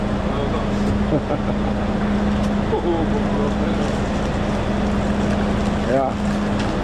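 A parked coach running at idle with its front door open: a steady engine and machinery hum with one constant drone that cuts out shortly before the end. Faint voices.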